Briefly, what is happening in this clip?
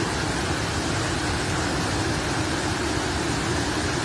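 Flash-flood torrent of muddy water rushing over rocks in a waterfall stream: a loud, steady rush of water.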